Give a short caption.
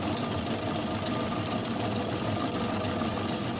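Commercial planetary mixing machine running at a steady speed, its motor and gearing giving a constant hum with a few steady tones as the whisk beats sponge cake batter in a steel bowl.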